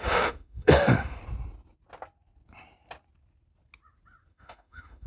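A man coughing or clearing his throat twice in quick succession, followed by a few faint clicks and small handling sounds.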